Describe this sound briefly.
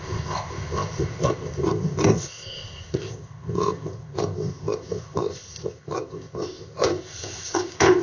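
Large tailoring shears snipping through folded cotton blouse fabric on a table, a steady run of short snips with a few sharper, louder clacks.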